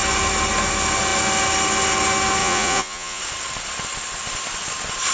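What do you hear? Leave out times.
Large band sawmill running without a break. Each time the blade cuts through a small log it gives a louder, high-pitched whine. Between cuts, while the log is pulled back and reset, it runs more quietly.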